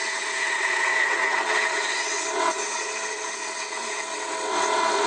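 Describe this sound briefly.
Wood lathe running with a steady hum while a rasp scrapes against a spinning wooden sphere.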